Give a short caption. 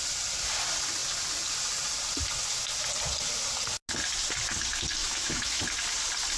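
Breaded muskie fillets frying in olive oil in a skillet over medium heat.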